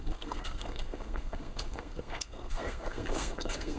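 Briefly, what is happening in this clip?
Close-miked wet chewing and smacking of braised pork.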